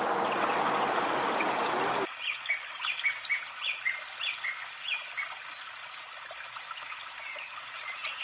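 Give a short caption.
Small stream trickling over rocks, with songbirds chirping over the steady water sound.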